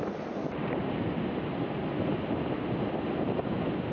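Wind buffeting the microphone in a loud, uneven rumble.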